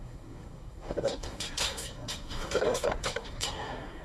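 Light plastic clicks and scrapes, starting about a second in and coming in a quick irregular run: a clear plastic cup being shifted against a plastic enclosure and its artificial plant.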